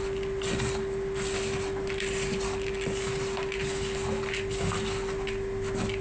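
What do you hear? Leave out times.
A spoon stirring a dry mix of ground walnuts, almonds and icing sugar in a plastic bowl: soft scraping with scattered light clicks, over a steady faint hum.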